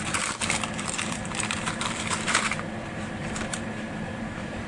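Baking paper crinkling and rustling as hands fold pastry edges over in a paper-lined glass baking dish: a run of quick crackles for the first three seconds or so, then quieter.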